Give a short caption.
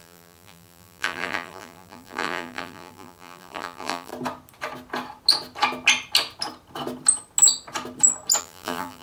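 Hand work on a wooden hand-powered band saw's upper wheel assembly, heard as clicking and knocking.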